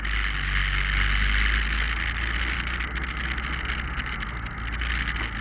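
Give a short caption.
Motorcycle riding along at steady speed in a group ride: a continuous rush of wind and road noise on the camera's microphone, with the engine's low hum coming through faintly at times.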